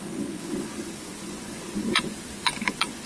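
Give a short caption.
Ski poles tapping in a run of sharp clicks.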